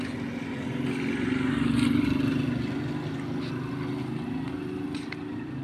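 A motor vehicle's engine passing close by: it grows louder to a peak about one and a half seconds in, then fades slowly.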